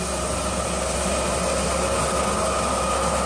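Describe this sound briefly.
Automatic carpet washing machine running.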